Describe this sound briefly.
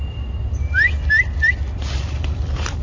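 A bird calling: faint thin whistled notes.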